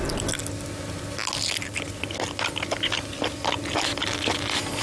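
A person chewing a bite of sausage with the mouth close to the microphone: irregular crunching clicks, beginning about one and a half seconds in.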